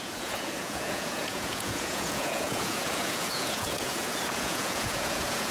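Water running in a small irrigation canal: a steady rushing hiss that grows slightly louder, with a couple of faint knocks.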